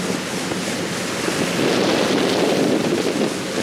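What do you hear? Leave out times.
A motor boat underway: the engine makes a steady low drone under the rush of its wake water, with wind buffeting the microphone.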